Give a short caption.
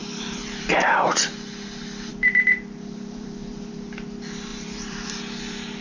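A handheld EVP recorder playing back.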